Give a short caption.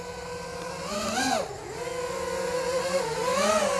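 FPV quadcopter's brushless motors and propellers whining.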